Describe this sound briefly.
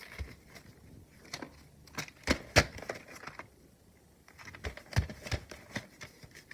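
Hands handling a VHS cassette and its sleeve: scattered clicks, knocks and rustling scrapes.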